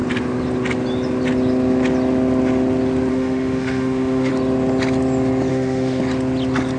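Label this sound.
horse hooves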